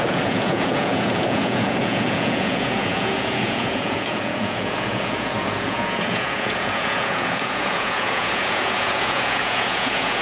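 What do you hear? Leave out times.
Fireworks display.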